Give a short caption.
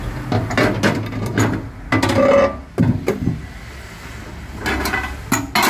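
Glass microwave turntable plate clinking and knocking against the oven cavity and roller ring as it is handled: several bursts of sharp clinks over a steady low hum.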